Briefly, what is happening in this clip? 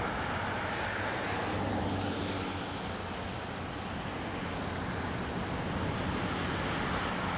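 Steady rushing roar of Niagara Falls and the fast river in the gorge, swelling now and then.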